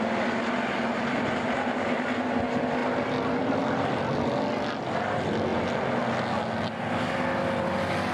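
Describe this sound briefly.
A pack of IMCA Hobby Stock dirt-track race cars at racing speed, their V8 engines running hard together in a loud, steady drone, with individual engine notes rising and falling as the cars pass.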